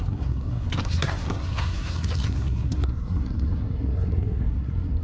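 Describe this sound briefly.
Water splashing and trickling as a freshly bled Chinook salmon is swished and rinsed in the sea over the side of a small aluminum boat, in two spells.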